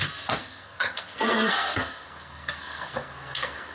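Knocks and clatter of an enamel pot being handled on a gas cooktop, with a short scrape and a loud clunk about two seconds in. After that a low steady hum sets in.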